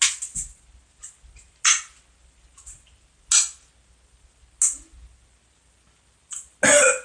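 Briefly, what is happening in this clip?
A person chewing sour gummy candy with the mouth closed.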